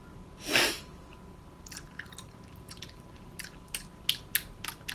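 A person chewing a large mouthful of food close to the microphone: a short breath out about a second in, then a run of wet clicking mouth sounds over the last few seconds.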